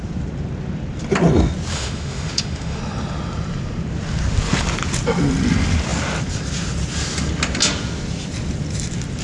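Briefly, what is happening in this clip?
Hand tools working on a metal fitting of a truck's fuel system: sharp metallic clicks and knocks.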